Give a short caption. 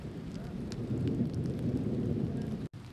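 Steady rain falling with low rolls of thunder.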